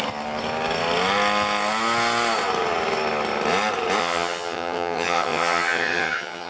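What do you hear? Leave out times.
Gas chainsaw running hard while cutting through a large tree limb, its engine pitch rising and dipping again and again as the chain bites.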